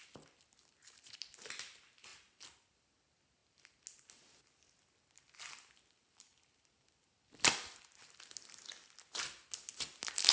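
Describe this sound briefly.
Clear slime being stretched, folded and pressed by hand, giving irregular sticky squelches and crackling pops of trapped air.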